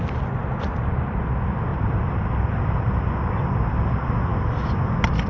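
Wind buffeting the microphone, a steady low rumble, with a few light clicks near the end.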